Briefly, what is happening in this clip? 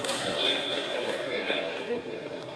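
Table tennis in a hall.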